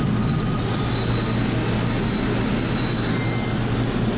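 Light-rail train running through the station: a steady low rumble with a faint high-pitched whine over it.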